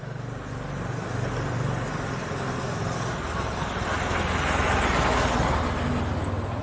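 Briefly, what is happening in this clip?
A motor vehicle passing by on a road.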